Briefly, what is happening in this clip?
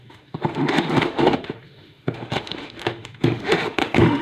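A knife slitting clear packing tape along the seam of a cardboard box.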